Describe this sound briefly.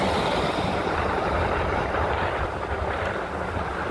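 Buses passing close on a city avenue.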